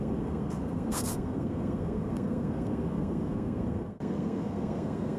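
Steady low drone of an airliner's passenger cabin: engine and airflow noise, with a few faint clicks about a half to one seconds in and a brief drop about four seconds in.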